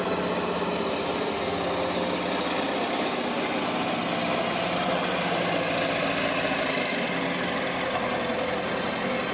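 Monster truck's engine running loud and steady as the truck drives slowly past, with a fast, choppy pulsing beat.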